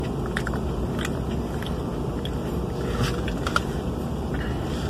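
A man biting into and chewing an al pastor burrito: scattered small mouth clicks over a steady low background hum.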